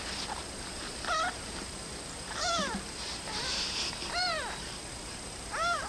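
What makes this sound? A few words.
kitten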